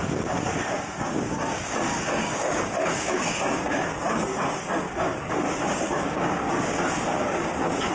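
GWR Manor-class 4-6-0 steam locomotive 7812 moving slowly past, steam hissing, with a run of short irregular beats starting about one and a half seconds in.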